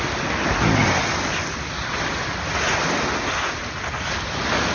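Waves washing onto the shore in slow swells, with wind buffeting the microphone.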